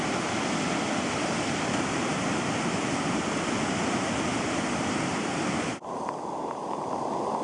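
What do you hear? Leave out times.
Steady rushing of a creek in flood, churning whitewater rapids.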